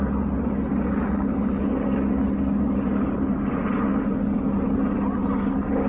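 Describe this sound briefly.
Helicopter flying overhead with a steady drone of rotor and engine.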